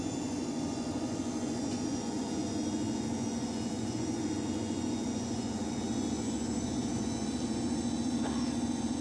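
Samsung WF80F5E0W2W front-loading washing machine running mid-cycle: a steady mechanical hum with a faint high whine above it, growing slightly louder in the second half.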